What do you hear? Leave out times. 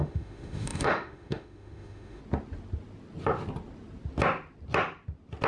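Kitchen knife cutting a cucumber on a wooden cutting board.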